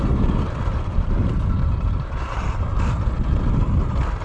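2020 KTM Freeride E-XC electric dirt bike being ridden on a dirt trail: a steady low rumble of tyres and wind, with a faint motor and gear whine and no engine sound.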